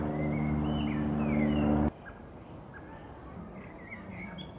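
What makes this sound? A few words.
airplane engine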